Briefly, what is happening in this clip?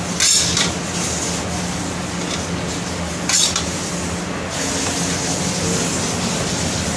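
Steel ladle knocking and scraping against a wok while stir-frying rice: about seven separate clinks spread out over a steady low hum.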